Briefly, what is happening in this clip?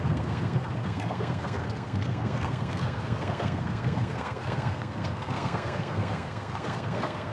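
Wind buffeting the microphone on a seashore, a steady, uneven low rumble, with sea waves washing in underneath.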